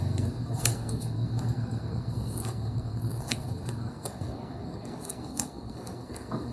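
Washi tape being handled: a few scattered sharp clicks and snaps as the tape is pulled off its roll and torn into a strip by hand. A steady low hum sits underneath and fades out about halfway through.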